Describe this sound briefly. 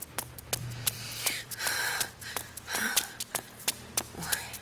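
Footsteps of hard-soled shoes on a hard floor and stairs, a sharp irregular run of steps.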